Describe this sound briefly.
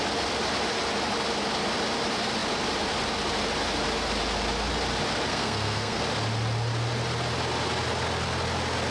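Stationary 413/455 series electric train's onboard equipment running.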